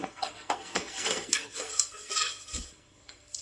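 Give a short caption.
Handling noise from a small Pringles can being taken out of a cardboard advent calendar: a run of irregular clicks, taps and light clinks.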